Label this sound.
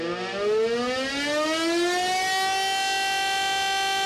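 siren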